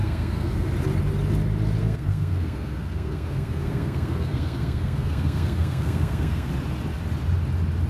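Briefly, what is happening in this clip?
Engine of a moving road vehicle running steadily with road noise, heard from inside the vehicle; a low hum that holds throughout.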